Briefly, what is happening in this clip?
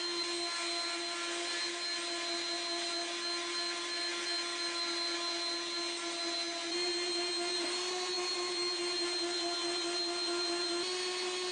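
Random orbital sander running with a steady hum, sanding the dark stain off a turned wooden table leg.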